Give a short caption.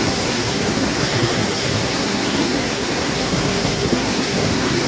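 Steady rush of a fast-flowing, turbulent muddy river in flood, an even roar of churning water.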